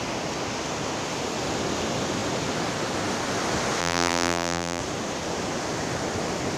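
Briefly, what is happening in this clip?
Ocean surf breaking and washing up a sandy beach.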